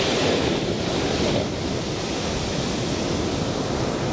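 Ocean surf: waves breaking and washing up on a sandy beach, a loud rush that is strongest for the first second and a half, then settles to a steady wash.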